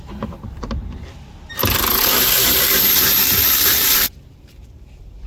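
Cordless power driver spinning a T20 Torx screw out of the dashboard trim, running steadily for about two and a half seconds and stopping abruptly. A few faint clicks come before it as the bit is set in the screw head.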